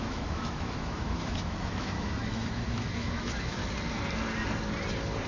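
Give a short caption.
Steady street rumble of road traffic going by.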